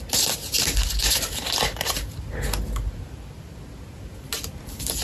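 Handwritten paper flashcards being handled and swapped: a quick run of rustles and flicks of card in the first two seconds, then fainter rustling near the end.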